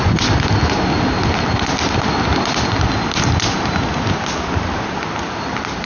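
Wood fire crackling: sharp, irregular pops over a soft hiss, thinning out toward the end.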